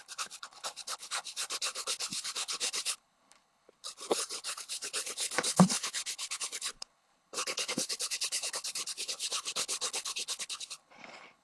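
Colorless blender pencil rubbed over paper in rapid, even back-and-forth strokes, laying down a wax base layer. The strokes come in three runs, with short pauses about two and a half and six and a half seconds in.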